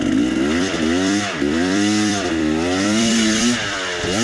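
Two-stroke enduro dirt bike engine revving up and down under load on a steep hill climb, the revs rising and falling several times as the rider works the throttle, dropping briefly near the end before picking up again.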